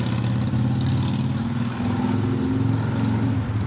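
A motor vehicle engine running at low revs, a steady low drone whose pitch rises a little about two seconds in and settles again.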